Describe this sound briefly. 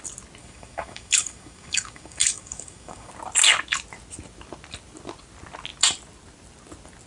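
Close-miked eating: a person biting and chewing roast chicken wings.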